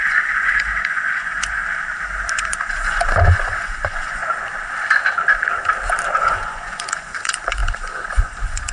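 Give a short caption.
Skis sliding over snow.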